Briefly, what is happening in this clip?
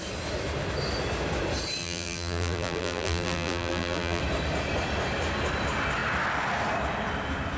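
Freight cars of a mixed freight train rolling past, steel wheels running over the rail in a steady rumble.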